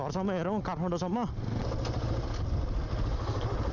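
Motorcycle engine running steadily at low speed, with rumble and road noise from riding over a rough dirt track. A man's voice talks over it for about the first second and a half.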